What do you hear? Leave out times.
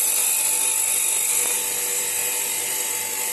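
Bench grinder (200 mm, 350 W) with its abrasive wheel grinding an edge onto a steel hacksaw blade: a steady high hiss over the motor's hum.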